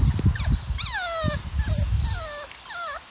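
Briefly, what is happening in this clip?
Young puppies, 24 days old, whimpering.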